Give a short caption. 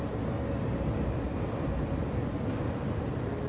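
Escalator running: a steady low rumble with a faint wavering hum.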